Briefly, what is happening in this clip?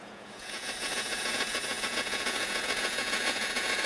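Bandsaw running with a steady whine while its blade cuts a thin 3.5 mm strip of jequitibá wood, fed by hand.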